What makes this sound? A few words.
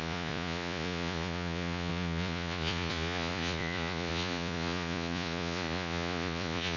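wind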